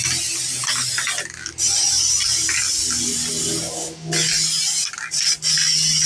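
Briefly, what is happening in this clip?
Aerosol spray-paint can shaken.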